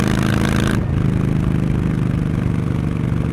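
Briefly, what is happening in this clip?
A 2024 Harley-Davidson Street Bob 114's Milwaukee-Eight V-twin running through Cobra Neighbor Hater slip-on mufflers.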